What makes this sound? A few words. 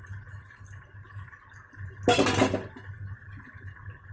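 cookware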